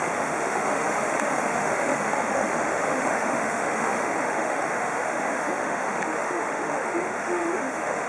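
Ocean surf breaking and washing over rocks along a rocky shore, a steady rushing noise. A few short sharp clicks sound over it, the loudest about six seconds in.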